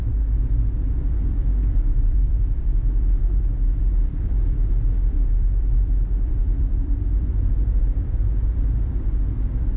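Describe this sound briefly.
Car driving: a steady low rumble of engine and tyres on the road.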